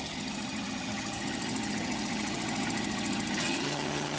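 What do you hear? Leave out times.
Kubota D1105 three-cylinder diesel engine of a Jacobsen LF1880 fairway mower running.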